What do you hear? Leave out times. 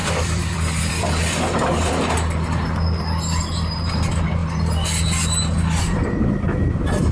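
Bulldozer working.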